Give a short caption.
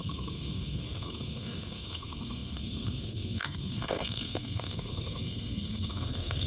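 Steady high insect buzzing and rows of short repeated chirps from the grass.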